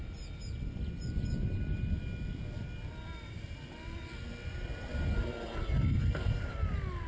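Blade mCP X micro RC helicopter's electric motor and rotor whining steadily overhead, then falling in pitch over the last second or so as it comes down to land. A few short bird chirps can be heard about half a second in.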